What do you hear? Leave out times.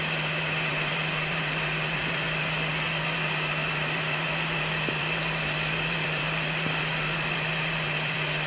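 Steady electrical hum with a faint hiss from a 1 W RGB laser galvanometer scanner setup running.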